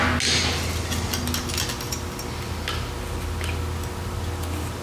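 Light metallic ticks and clinks of a screwdriver and wrench on the valve-lash adjusters of an engine's cylinder head, with one sharper clink about half a second in and a few faint taps after.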